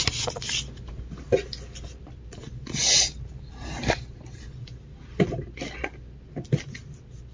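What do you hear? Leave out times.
Tarot cards being shuffled and handled: soft rubbing and rustling of the card stock with scattered light clicks and taps.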